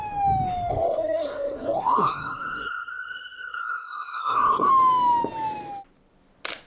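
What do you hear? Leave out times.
Police siren wailing.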